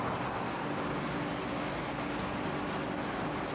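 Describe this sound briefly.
A large house fire burning.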